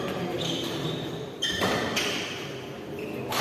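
Badminton doubles rally: sharp hits of rackets on the shuttlecock, one clear strike near the middle, with short high squeaks of shoes on the court floor. A broad swell of noise rises near the end.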